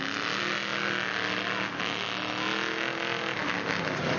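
Truck engine running, its pitch slowly rising and falling as it revs, over a steady hiss of outdoor noise.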